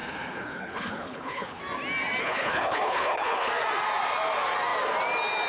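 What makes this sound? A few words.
crowd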